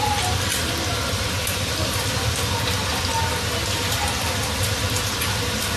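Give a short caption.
Chicken liver adobo simmering in a pot on a gas burner: a steady bubbling hiss with scattered small pops.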